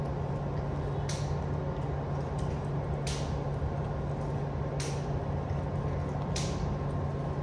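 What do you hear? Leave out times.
Steady low mechanical hum of indoor room equipment.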